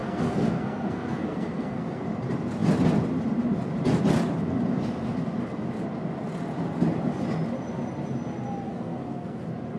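Tram running along its line, heard from inside the car: a steady rumble of wheels on the rails, with a few louder clatters about two and a half and four seconds in.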